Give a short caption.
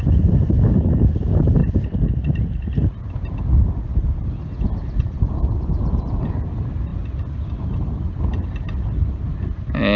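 Wind buffeting the microphone: an uneven low rumble that swells and drops with the gusts.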